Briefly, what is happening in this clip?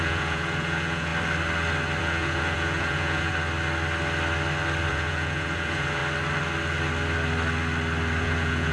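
Airboat's engine and air propeller running steadily at cruise: a loud, even drone.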